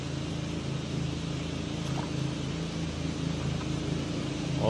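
Small river boat's engine running at idle with a steady low hum. Near the end a man lets out a loud, drawn-out exclamation that falls in pitch.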